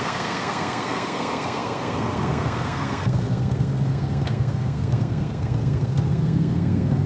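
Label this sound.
traffic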